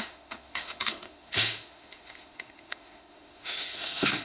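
Metallic clicks and clacks of an AR-15 upper in a test fixture being loaded and handled, with a sharper clack about one and a half seconds in. Near the end comes a short sliding rasp and a clack as the action is worked by hand to make it ready to fire.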